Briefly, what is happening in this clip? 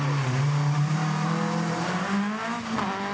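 Rally car engine revving hard under acceleration.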